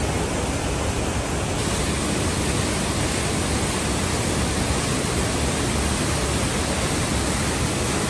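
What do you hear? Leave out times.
Steady, loud rush of the Rhine Falls: a huge volume of water pouring over the rocks and churning in the basin below.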